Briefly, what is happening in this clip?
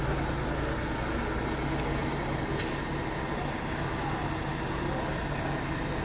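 Heavy truck diesel engine idling steadily with a low hum.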